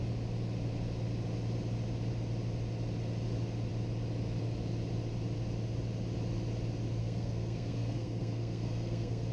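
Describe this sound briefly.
Single-engine Piper light aircraft's engine and propeller droning steadily in flight, heard inside the cockpit: one unchanging deep tone with its overtones and an even rush of noise.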